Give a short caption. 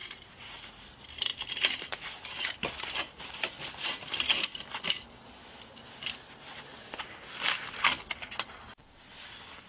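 Sharp metallic clinks and scraping in irregular flurries as a steel bar works inside a small brass lamp fitting seated on a threaded pipe.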